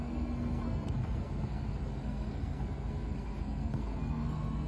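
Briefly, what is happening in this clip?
Rear-loading garbage truck running at the kerb while its rear bin lifter tips wheelie bins, with a couple of sharp clunks early on from plastic bins against the lifter.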